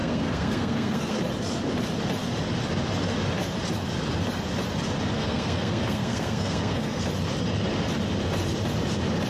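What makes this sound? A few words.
freight train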